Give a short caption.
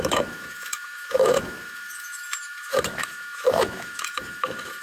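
Leather strips and a steel square being handled on a wooden workbench.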